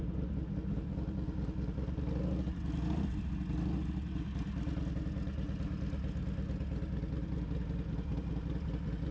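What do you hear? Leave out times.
Harley-Davidson trike's V-twin engine running steadily while riding.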